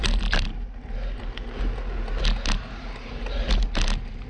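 Steady low wind rumble on the microphone of a bicycle-mounted camera, with tyre noise from a road bike climbing slowly on asphalt. A few short hissing bursts come near the start and twice in the second half.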